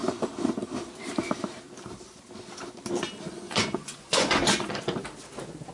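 Footsteps and handling knocks as a wooden door is opened and walked through, with a sharp knock a little over halfway and another near the end.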